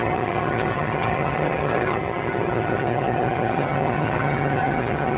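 A heavy field drainage machine running steadily under load: a continuous engine drone with a steady whine held on top.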